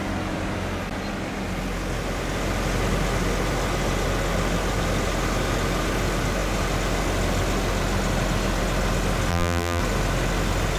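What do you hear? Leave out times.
Brandt road-rail truck's diesel engine running as it hauls a work train of gondolas past, with a steady rumble of the train rolling on the rails.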